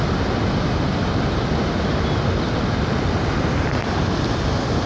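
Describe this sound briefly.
Steady rushing noise of wind buffeting the microphone over a flowing, flooded river.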